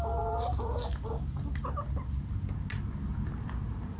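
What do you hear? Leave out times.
Hens clucking and pecking at food on a plastic plate.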